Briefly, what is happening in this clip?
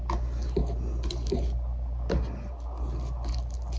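A metal fork clicking and scraping softly in a frozen-dinner tray while working at mashed potatoes.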